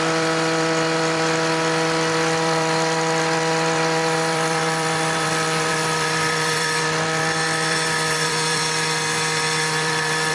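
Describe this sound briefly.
Angle grinder running steadily with a pitched motor whine, while a steel screwdriver bit spun in a cordless drill is ground against its abrasive disc to form an awl point. The pitch and tone shift a few times as the load on the disc changes.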